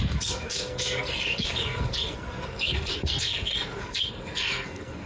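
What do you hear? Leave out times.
A flock of budgerigars chattering with continuous short chirps and squawks.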